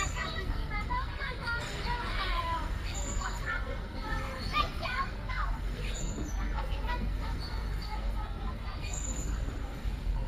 德安公園, Taipei City - in the Park
Children's play area, Birds sound, traffic sound, Swing, .
Taipei City, Taiwan